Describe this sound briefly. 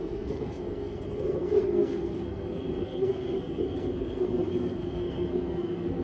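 Sydney Trains Waratah Series 2 electric train approaching and pulling into the platform, its motors whining on several steady tones.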